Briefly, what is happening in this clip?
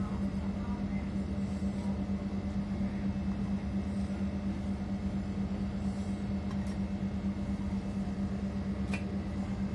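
A steady low hum.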